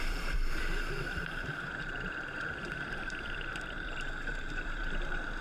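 Underwater scuba ambience heard through a GoPro's waterproof housing: a steady hiss with low, muffled rumbles of exhaled regulator bubbles, strongest near the start and again about half a second in, then settling to a steady background wash.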